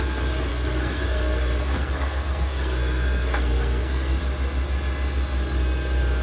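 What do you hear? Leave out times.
Crawler excavators digging a ditch, a Komatsu the nearest: diesel engines running steadily.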